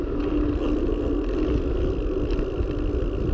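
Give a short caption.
Wind rushing over the action camera's microphone and the hum of a mountain bike's tyres on asphalt during a fast road descent. There is a steady tone that slowly rises and falls as the speed changes.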